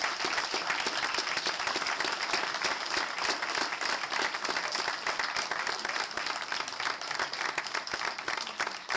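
Audience applause: dense, steady clapping from many people, thinning near the end into fewer, separate claps.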